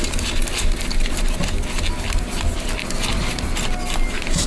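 A stack of trading cards being sorted through by hand: a run of light clicks and rustles as the stiff cards slide and are shifted from hand to hand.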